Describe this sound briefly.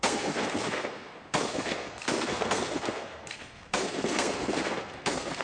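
Two shooters firing semi-automatic guns, one of them an AR-style rifle: a long string of single shots at uneven spacing, often in quick pairs, each with a fading echo.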